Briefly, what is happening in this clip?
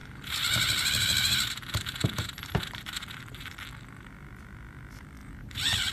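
Pneumatic syringe prototype in action.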